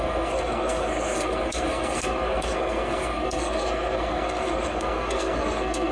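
Scattered small metallic clicks and light scraping as the locking nut on a CO2 laser's aluminium mirror mount is worked loose by hand, over a steady hum.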